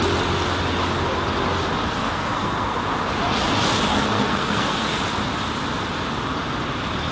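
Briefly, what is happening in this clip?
City street traffic: a steady rush of passing vehicles.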